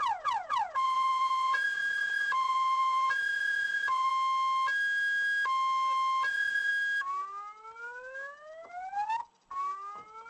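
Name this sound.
car alarm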